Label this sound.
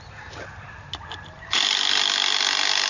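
power drill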